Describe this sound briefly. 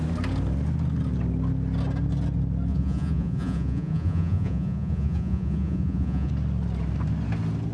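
Jeep Wrangler 4x4's engine working hard off-road, its revs rising and falling again and again, with scattered short knocks.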